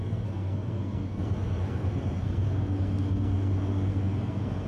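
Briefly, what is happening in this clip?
JR 205 series electric train's steady low electrical hum over a constant rushing noise.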